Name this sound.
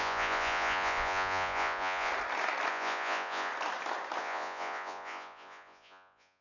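audience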